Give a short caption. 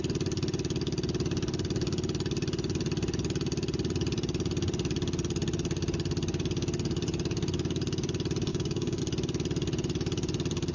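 An engine running steadily.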